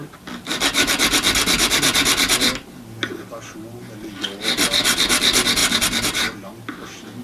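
Needle file rasping the edge of a small mother-of-pearl inlay piece in two runs of quick, even strokes, each about two seconds long, with a short pause between.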